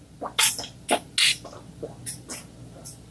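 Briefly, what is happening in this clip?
A person gulping down a drink from a tumbler.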